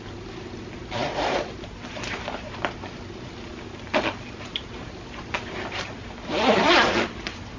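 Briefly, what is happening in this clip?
The zipper of a quilted puffer coat being zipped up.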